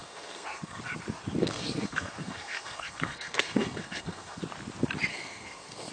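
A French bulldog snuffling and grunting as it pushes its muzzle through sandy dirt: a string of short, low, irregular noises with small scuffs.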